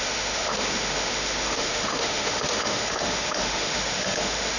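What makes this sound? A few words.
budgie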